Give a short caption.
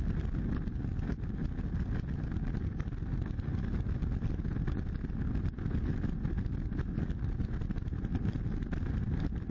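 Motorcycle running at steady highway speed, its engine noise mixed with a steady low rush of wind on the microphone.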